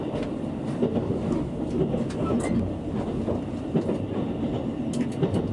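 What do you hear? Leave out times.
Running noise of a JR Kyushu 787-series electric express train, heard from inside a passenger car: a steady rumble of the wheels on the rails at speed.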